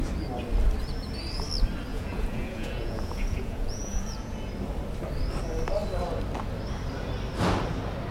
Via Posidonio, Roma RM, Italia - acqua fontana
acqua che sgorga dalla fontana